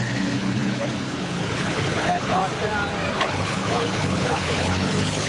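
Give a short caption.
Vintage cars' engines running at low speed as they roll past one after another, their pitch shifting as each car passes, over spectators' voices.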